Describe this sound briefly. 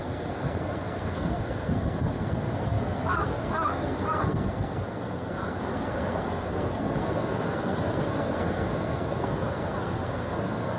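Wind gusting across the microphone, with waves washing on a choppy sea.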